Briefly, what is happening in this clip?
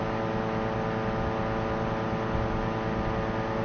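Steady background hum made of several fixed tones over a low rumble and faint hiss, unchanging throughout.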